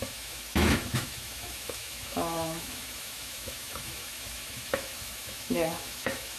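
A spatula stirring instant noodles in a stainless steel saucepan, with light taps against the pot and one sharp clank about a second in, over a steady sizzle of onions and carrots frying in the pan beside it.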